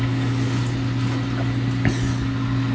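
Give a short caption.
Steady low electrical hum of a Coralife BioCube reef aquarium's pumps running, over a soft hiss of moving water.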